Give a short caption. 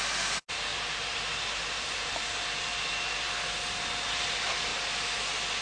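Steady hiss of a fire hose spraying water onto charred, collapsed roof timbers.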